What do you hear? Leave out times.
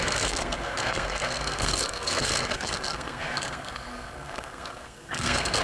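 Radio-controlled car heard from a camera on board: motor and drivetrain noise with rattling as it drives on a hard floor.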